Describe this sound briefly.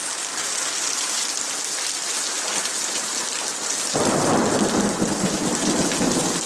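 Thunderstorm: steady heavy rain hissing throughout.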